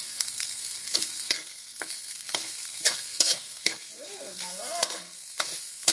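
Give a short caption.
Ground pork, cabbage and freshly added egg sizzling in a hot oiled pan while being stirred, a spatula scraping and knocking against the pan.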